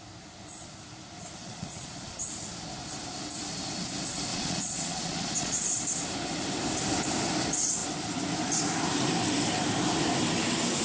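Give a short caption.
A passenger train approaching and passing through at speed.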